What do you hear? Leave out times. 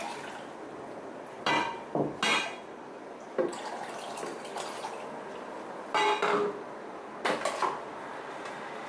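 Kitchenware being handled: a series of sharp clinks and knocks as a glass, a plastic bottle and pots are picked up and set down, with water poured into a pot. The knocks come in small clusters.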